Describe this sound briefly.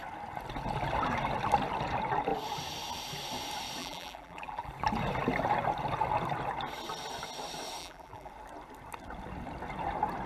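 Scuba diver breathing through a regulator underwater.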